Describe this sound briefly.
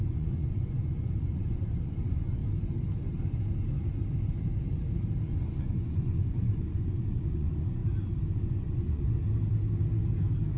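Airliner cabin noise: a steady, loud, low rumble of engines and airflow heard from inside the passenger cabin.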